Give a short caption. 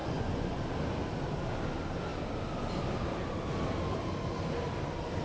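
London Underground 1992 Stock tube train running into the platform from the tunnel and slowing to a stop.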